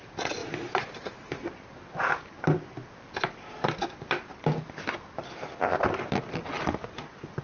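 Handling noise as a small glass sample vial, a plastic shower-gel bottle and a cardboard box are picked up and set down on a wooden tabletop: irregular taps and clicks with a few short rustles, the sharpest knock about two and a half seconds in.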